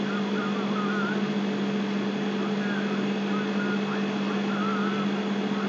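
Steady low electrical hum over a background hiss. Faint, short, wavering chirps come and go throughout.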